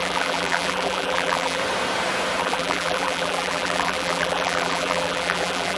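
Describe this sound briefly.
Steady, even hiss of room noise with a faint low hum underneath, unchanging throughout.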